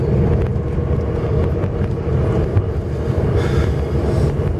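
Cabin sound of a VAZ car with a 1.6-litre 8-valve engine fitted with a 56 mm throttle body, driving steadily: even engine and road rumble. A brief rushing hiss rises and fades about three and a half seconds in.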